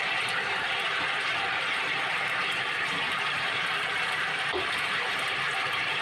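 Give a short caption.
Chicken pieces and tomato halves sizzling in a karahi over a gas flame: a steady hiss.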